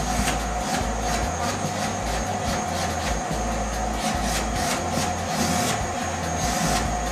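Vacuum cleaner running with a steady drone and a constant whine, with short rushes of suction noise as the nozzle is worked over a person's jeans.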